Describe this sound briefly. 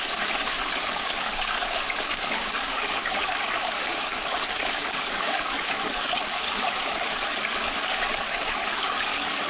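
Steady running water, trickling evenly with no breaks.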